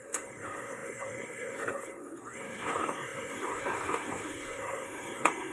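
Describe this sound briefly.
Tailor's scissors cutting through shirt-collar fabric.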